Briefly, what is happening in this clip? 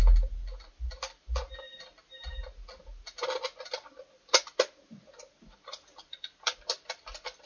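Scattered clicks and taps of hard plastic and batteries being handled while AA batteries are taken out of a toy.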